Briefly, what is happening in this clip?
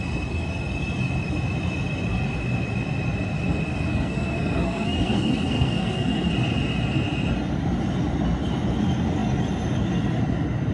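New York City subway train passing.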